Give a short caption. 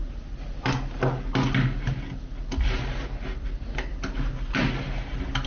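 Computer mouse clicking.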